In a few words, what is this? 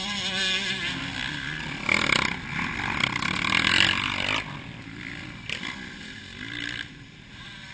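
dirt bike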